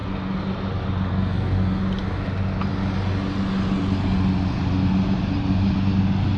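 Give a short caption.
Wind and road noise from riding a bicycle along a paved road, with a steady low hum underneath.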